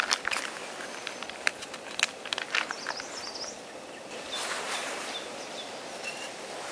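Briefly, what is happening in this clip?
Close rustling, with scattered light clicks and taps of camp cooking gear being handled, and a few faint bird chirps in the background.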